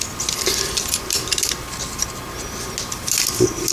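Light, scattered metallic clicks and rattles of a vintage Singer buttonholer's metal parts as it is turned over in the hands. The mechanism is freshly cleaned and dried, not yet oiled.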